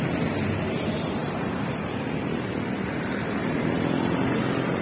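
Steady rushing noise of passing road traffic, with wind buffeting the phone's microphone.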